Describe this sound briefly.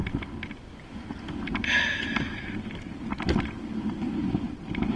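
Water sloshing against a plastic sit-on-top kayak, with small knocks and creaks from the hull and gear as the paddler shifts his weight and nearly loses his balance.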